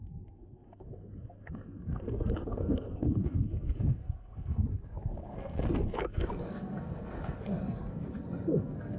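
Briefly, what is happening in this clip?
Swimming-pool water splashing and sloshing around a camera dipped into it. A steady hiss comes first.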